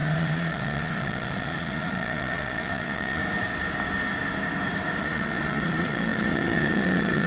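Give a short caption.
A motor running steadily.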